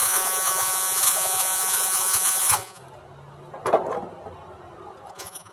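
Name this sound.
air ratchet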